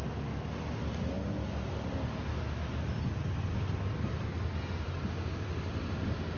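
Off-road rally vehicles' engines idling and running close by, a steady low engine sound with no breaks.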